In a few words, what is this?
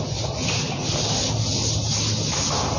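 chalkboard eraser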